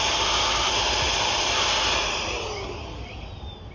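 MECO ME-CR1 cordless vacuum running with a steady airy hiss as it sucks small hive beetles off a brood frame. About two seconds in it is switched off and the motor winds down, its pitch falling.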